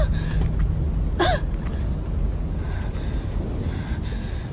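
A woman coughing and gasping, two sharp bursts about a second apart, then fainter breaths, over a low steady rumble.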